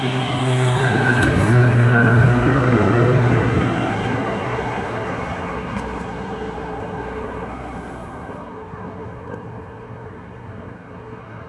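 A motor vehicle passing by: a low engine hum and rushing noise that swell to a peak about one and a half seconds in, then fade away over several seconds.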